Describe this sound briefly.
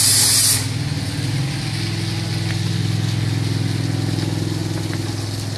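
High-pressure water jet from a pressure cleaner hissing as it blasts paving, over the steady low hum of the machine's engine.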